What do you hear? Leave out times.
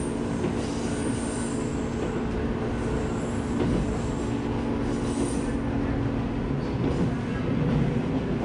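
Jōmō Electric Railway 700 series (ex-Keio 3000 series) resistance-control motor car running between stations, heard from inside: a steady motor and gear hum with wheels clicking over the rail joints.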